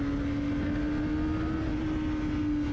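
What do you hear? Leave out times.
Kawasaki Ninja ZX-25R's 249 cc inline-four engine running at steady cruising revs under heavy wind rush on the microphone.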